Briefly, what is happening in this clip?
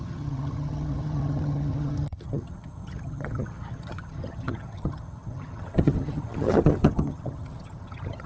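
Kayak being paddled.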